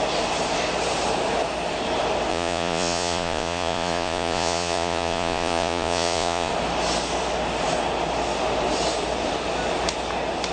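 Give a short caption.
Washington Metro 2000-series subway car running at speed through a tunnel, heard from inside the car: the steady noise of steel wheels on rail with a constant hum, and scattered clicks from the track.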